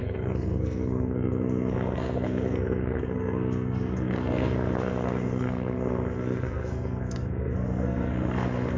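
Dirt bike engines running on a steep muddy trail climb, a steady motor hum that swells a little now and then.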